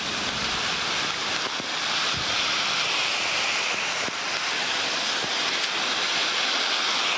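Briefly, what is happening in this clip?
Heavy downpour: a steady hiss of rain, with gusts of wind now and then rumbling on the microphone.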